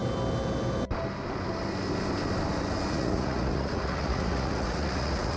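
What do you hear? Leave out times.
Helicopter engine and rotor running on the ground, heard from inside the open cabin as a loud, steady whine over noise.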